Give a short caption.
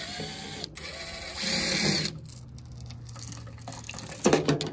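Cordless drill whining as it runs screws on a metal switch panel.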